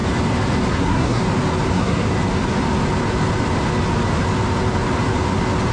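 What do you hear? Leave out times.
Case IH 8250 combine harvester running steadily while harvesting corn: an even machinery rumble with a few constant whining tones over it that do not change.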